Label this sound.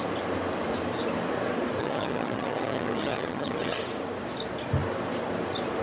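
background drone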